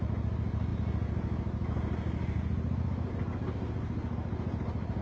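Mini train's engine running steadily under way, a low, even hum with a fast pulse.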